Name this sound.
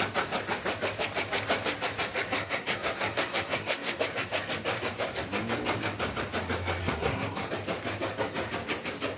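machine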